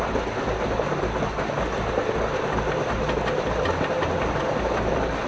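Small electric RC crawler, a 1/18-scale CR-18P Evo, driving with its motor and gearbox whining steadily.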